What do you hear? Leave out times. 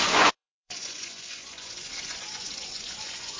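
Water gushing steadily into a concrete bear pit.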